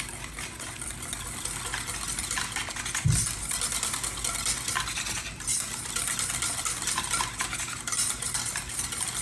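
Wire whisk stirring a thick mayonnaise dressing in a stainless steel bowl, the wires scraping and clicking steadily against the metal. One low thump a little over three seconds in.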